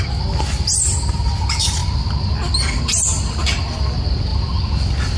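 Four short, high-pitched animal squeaks spaced over several seconds, over a steady high insect buzz.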